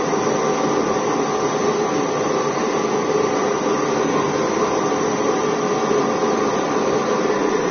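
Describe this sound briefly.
Handheld hair dryer running steadily on its lowest power setting with hot air, a constant, even blowing noise.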